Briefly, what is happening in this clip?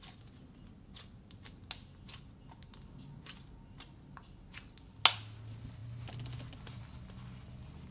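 Clear slime squeezed and folded by hand, giving scattered small sticky clicks and pops.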